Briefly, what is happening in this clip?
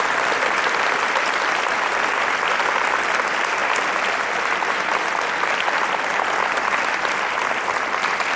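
Large audience applauding steadily, a dense sound of many hands clapping at once.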